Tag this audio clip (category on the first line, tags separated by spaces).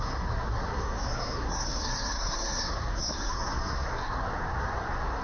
Soundscapes > Nature
natural-soundscape soundscape nature phenological-recording alice-holt-forest field-recording meadow raspberry-pi